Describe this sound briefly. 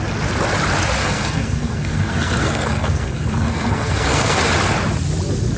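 Gentle surf washing onto the beach with wind rumbling on the microphone.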